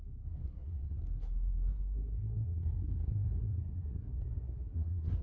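Steady low rumble of a taxi's engine and tyres on the road, heard from inside the cabin while it drives, with a few faint clicks.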